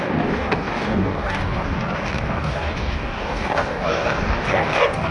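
Seawater lapping and splashing against surfboards close to the microphone, a steady wash with small scattered slaps, with wind blowing on the microphone.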